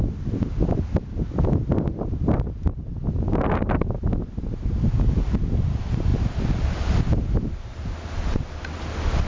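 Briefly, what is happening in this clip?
Strong, gusty wind buffeting the camera's microphone: a loud, low rumble that swells and drops in irregular gusts.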